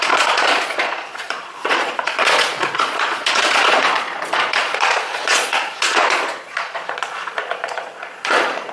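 A foil-lined Lay's crisps bag crinkling as it is held and cut open with scissors, in dense, irregular crackles and snips.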